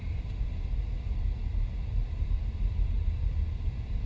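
Boeing 727 at the start of its takeoff roll, heard from the cockpit: a deep rumble of engines and runway that grows steadily louder as thrust comes up.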